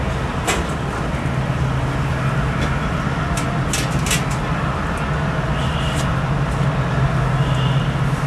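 Sheet-metal clinks as a muffin tin is set onto the shelf of a Coleman camp oven about half a second in, then the oven's metal door is shut with a few clicks near the middle. A steady low rumble runs underneath.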